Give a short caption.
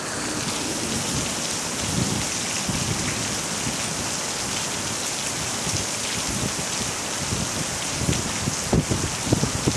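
Heavy thunderstorm rain falling steadily.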